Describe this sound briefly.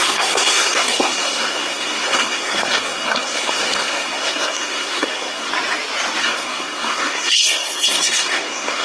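Dry leaf litter rustling and crackling as a monkey moves over the forest floor, with scattered clicks.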